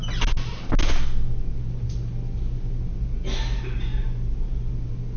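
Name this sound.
thump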